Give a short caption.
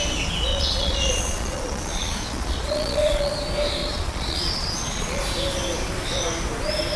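Wild birds chirping and singing.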